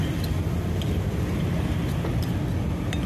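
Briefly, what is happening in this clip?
Steady rumble of passing road traffic, with scattered light clicks and chinks of a metal knife and fork cutting siomay against a ceramic plate.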